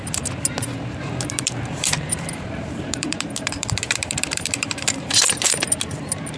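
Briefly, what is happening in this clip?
Slate pencil sticks being sliced and scraped with a knife blade: dense, irregular crisp crunching and clicking, with several louder bursts of crackling.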